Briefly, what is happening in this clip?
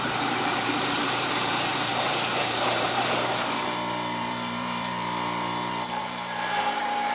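Scattered clicks and knocks as a sanding belt is fitted to a bench belt-and-disc sander.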